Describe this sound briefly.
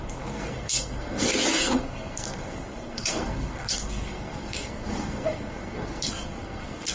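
Close-miked wet eating sounds: fingers squishing dhido dipped in stinging-nettle soup.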